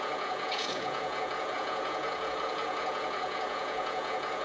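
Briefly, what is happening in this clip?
Model Class 29 diesel locomotive's DCC sound decoder playing the diesel engine idling steadily through the model's small speaker.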